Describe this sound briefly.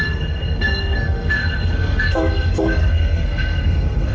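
BNSF local freight train's diesel locomotives passing with a deep engine rumble.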